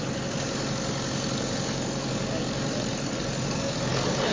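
JCB 3DX backhoe loader's diesel engine running steadily with an even low drone.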